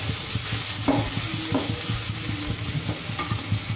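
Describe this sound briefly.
Sliced shallots sizzling steadily as they fry in coconut oil in an aluminium wok for a curry tempering, with a steel ladle stirring them and knocking against the pan a few times.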